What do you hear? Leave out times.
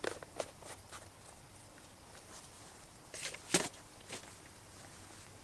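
Light clicks, clinks and rustles of a mug and camp cookware being handled, likely while cold water is added to hot coffee. They come in bursts.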